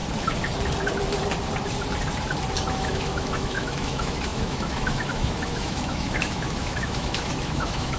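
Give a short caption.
Steady rain falling on rainforest foliage, with many separate drops striking close by.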